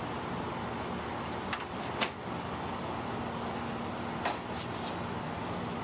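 Steady road-traffic noise with a low hum underneath, broken by a few short sharp clicks and knocks.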